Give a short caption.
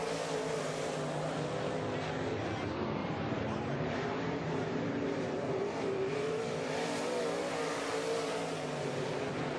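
A field of IMCA Modified dirt-track race cars running at racing speed, their V8 engines droning continuously with pitches that rise and fall as the cars go through the turns and down the straights.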